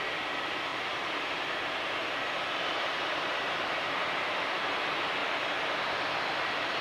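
Bombardier Global 6500 business jet's Rolls-Royce Pearl 15 turbofan engines running at low taxi power: a steady jet hiss with a faint high whine.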